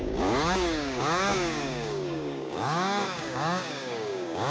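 Gasoline chainsaw revved in quick repeated bursts, its engine pitch rising and falling about six times.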